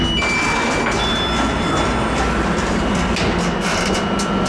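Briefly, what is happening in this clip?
Star Lift lift car's automatic sliding doors opening at the landing, with knocks as they move and a steady whine that steps down in pitch before settling on one tone.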